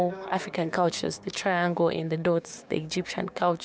Visual Arts Council office, Lusaka, Zambia - Mulenga talking about her work...
We are with Mulenga Mulenga in the small office of the Visual Arts Council, in front of the computer screen. A lot of coming and going outside the boxed-up office in the entrance to the Henry Tayali Gallery. In these footage recordings, we are going with the artist on an audio journey through Mulenga's prolific work….
The entire recordings are archived at :